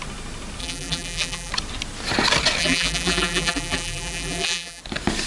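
Handling noise from a cardboard CD digipak and its disc: soft rustling and small plastic clicks as fingers press on the disc's hub, with one sharp click about four and a half seconds in.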